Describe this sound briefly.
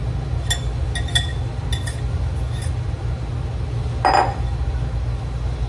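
Wire whisk clinking and tapping against a glass mixing bowl as grated cheese is scraped in and whisked into beaten eggs: light, irregular clinks.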